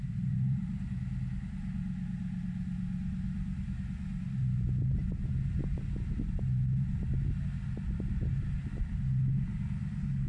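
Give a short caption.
Toyota Hilux engine running at a low, steady speed as the truck crawls forward.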